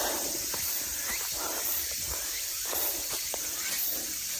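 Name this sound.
footsteps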